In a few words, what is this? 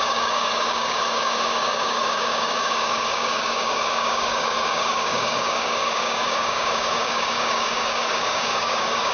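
heat gun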